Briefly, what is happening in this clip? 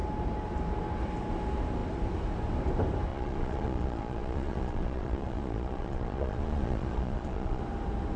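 Hankyu 8000-series electric train with Toshiba GTO-VVVF drive running along the line, heard from inside the car.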